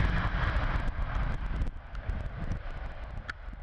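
Jet engine roar from a twin-engine business jet rolling along the runway, fading toward the end. Heavy wind buffeting on the microphone runs under it.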